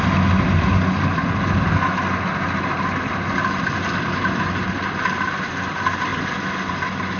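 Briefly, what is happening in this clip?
Kubota DC70 rice combine harvester's diesel engine running steadily under load, with the continuous whirr of its cutting and threshing gear, as it harvests standing rice.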